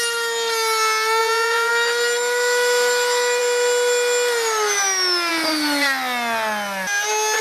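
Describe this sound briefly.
Ryobi cordless trim router running at a steady high whine as it rounds over the edge of a wooden board.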